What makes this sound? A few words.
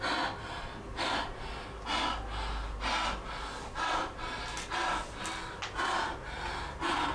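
breathing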